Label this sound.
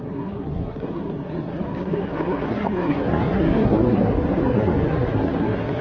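ocean waves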